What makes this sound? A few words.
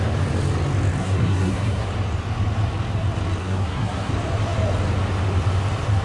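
engine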